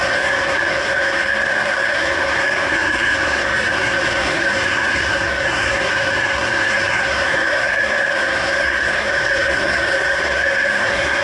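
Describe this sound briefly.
Paramotor engine and propeller running at a steady throttle in flight, a constant drone whose pitch does not change.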